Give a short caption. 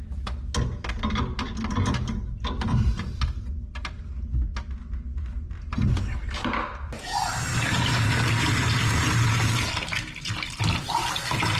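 Metal clicks and knocks of an adjustable wrench on a leaking compression fitting at a sink supply valve as it is tightened.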